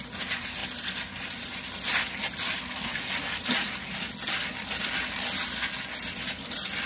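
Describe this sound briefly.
Tap water running from a kitchen faucet into a stainless-steel colander of dried pinto beans, which click and rattle against the metal as hands scrub them around to wash them.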